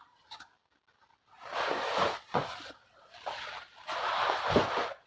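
Rustling and scraping of vinyl record sleeves being gathered and handled, in several noisy bursts after a short quiet start, with a few small clicks.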